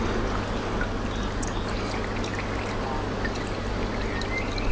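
Hot rendered bacon fat poured from the Ninja Foodi's inner cooking pot into a glass: a thin, steady trickle, with a light knock near the end.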